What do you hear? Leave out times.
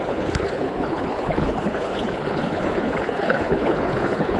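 Fast river current rushing and babbling close to the microphone, steady throughout.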